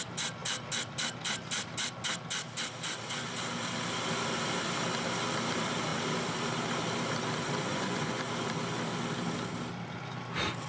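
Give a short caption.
Metal lathe facing the crooked bandsaw-cut end of a steel part with a carbide insert.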